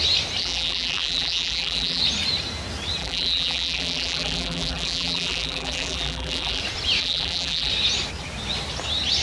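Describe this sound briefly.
A flock of Japanese white-eyes calling.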